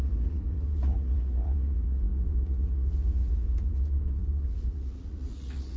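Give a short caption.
Camping-car driving across a port quay, its engine and tyre rumble heard from inside the cab.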